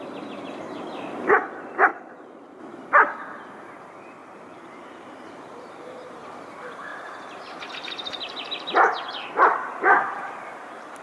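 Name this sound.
dog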